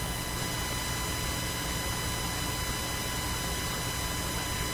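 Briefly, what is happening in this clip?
Steady telephone-line static on a conference call: an even hiss with a constant buzzing tone and no voices.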